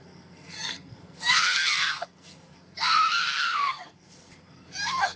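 Young women screaming at each other: a short cry about half a second in, then two long, loud shrieks that fall in pitch, and a brief falling shriek near the end.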